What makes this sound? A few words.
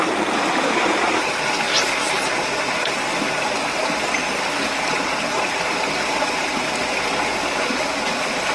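stream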